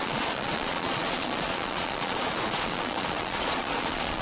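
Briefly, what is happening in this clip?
Heavy rain falling steadily, a dense even hiss.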